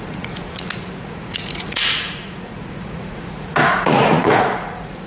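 Hand-held solar cable stripper at work: a few light clicks, then sharp snaps as its blades cut and the insulation is pulled off the cable, the loudest three in quick succession near the end.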